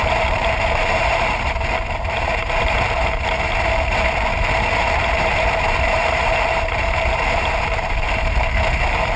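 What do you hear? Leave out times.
BMW R1200GS Adventure motorcycle's boxer-twin engine running at a steady cruising pace on a dirt road, mixed with steady wind and road noise.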